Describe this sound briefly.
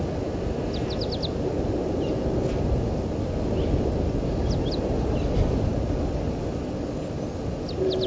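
Waterhole ambience in the African bush.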